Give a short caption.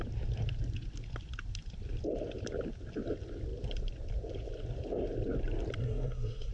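Underwater sound heard through a submerged GoPro.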